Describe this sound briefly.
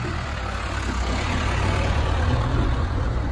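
Loaded dump truck's diesel engine running as the truck drives along a dirt road.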